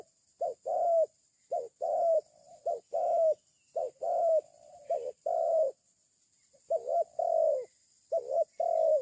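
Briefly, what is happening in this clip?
Spotted dove (terkukur) cooing close by: a nonstop run of short low coos, grouped into quick phrases of two or three notes.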